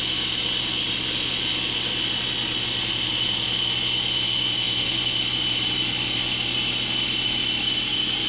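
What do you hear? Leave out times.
A TC650E MotionCat CNC wood lathe cutting a wooden spindle.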